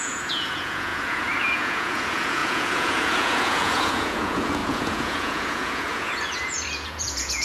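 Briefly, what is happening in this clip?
Songbirds chirping and singing over passing road traffic.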